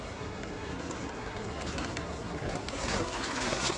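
River current running over a shallow gravel bed, with splashing building from about three seconds in as a hooked coho salmon thrashes at the surface near the landing net.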